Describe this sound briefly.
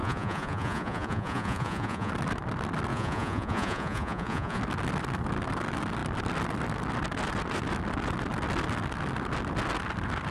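Strong wind buffeting the microphone: a loud, steady rushing rumble with quick gusty flutters.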